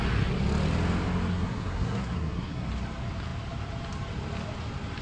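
A motor vehicle's engine running close by over street noise, loud at first and fading after about two seconds as it moves off.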